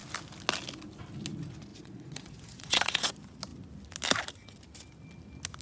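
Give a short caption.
Wild bamboo shoots being snapped off at the base by hand: several short, crisp cracks.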